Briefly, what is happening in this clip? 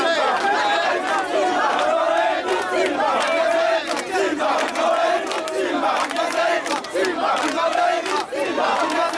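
A large, loud crowd of football fans, many voices calling out at once and overlapping with no break.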